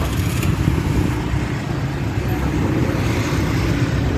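Street traffic noise: motor scooters and cars running, a steady low rumble.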